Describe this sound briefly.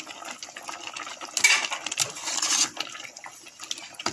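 A ladle stirring curry in an aluminium pot: scattered clinks and scrapes against the pot with liquid sloshing.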